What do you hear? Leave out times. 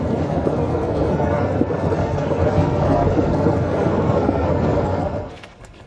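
Green garden utility vehicle driving along a gravel path.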